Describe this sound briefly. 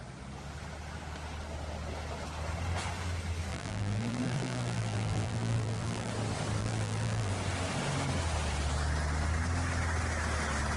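An off-road vehicle's engine running under load, its pitch rising and falling in steps as it is revved, growing steadily louder over a constant rushing noise.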